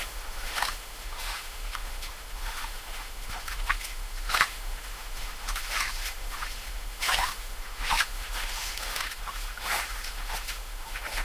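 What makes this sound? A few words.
water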